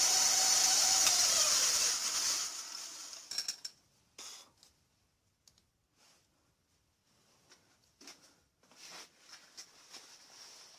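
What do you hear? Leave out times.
Small milling machine running with a broken centre drill in the spindle, cutting a 60-degree angled seat into a magneto cam ring: a loud steady whine.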